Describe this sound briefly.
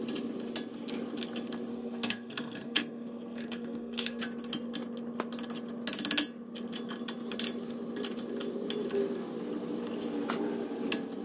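Scattered light metallic clicks and scrapes as the front brake caliper's spring clip is worked into place by hand, over a steady low hum. A few of the clicks are louder than the rest.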